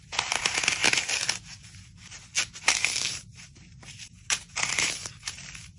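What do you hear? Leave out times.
Dry floral foam crushed and crumbled in bare hands, a run of quick, irregular crunches and crackles.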